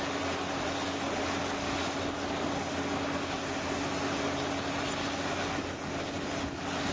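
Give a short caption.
Crawler bulldozers' diesel engines running steadily under load while pushing soil, a constant low drone with a steady hum.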